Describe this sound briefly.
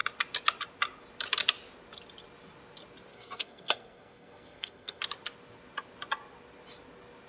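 Keys on a computer keyboard being typed slowly, with single clicks at an uneven pace and short pauses between them.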